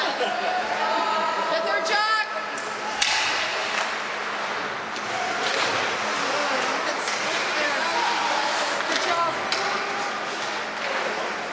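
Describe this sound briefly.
Ice hockey game heard from rinkside: indistinct voices of players and onlookers calling out, with occasional knocks of sticks and puck against the boards.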